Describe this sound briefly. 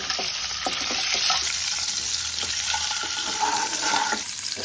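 Peeled boiled eggs sizzling in hot oil in a nonstick kadai while a wooden spatula stirs and turns them, with frequent light knocks and scrapes against the pan.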